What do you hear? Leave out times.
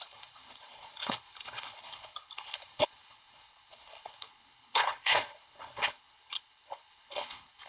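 Cardstock being handled, pressed and rubbed by hand as the glued flaps of a small paper box lid are set, with irregular rustling and scraping.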